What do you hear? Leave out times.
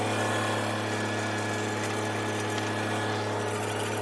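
Kubota tractor's diesel engine running at a steady, even pitch under load, driving a rear rotary tiller through the PTO as it tills the soil.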